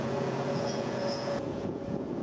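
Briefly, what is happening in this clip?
Steady drone of heavy harbour machinery: a low hum with a few held tones over a rumbling noise.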